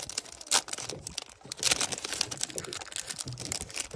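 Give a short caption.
Irregular light clicks and knocks of fishing gear being handled aboard a small boat, with a few sharper knocks among them.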